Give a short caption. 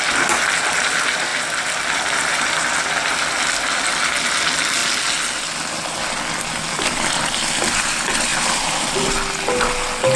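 Onion, shimeji mushrooms and chicken sizzling in hot oil in a cast-iron pot while being stirred with a wooden spatula.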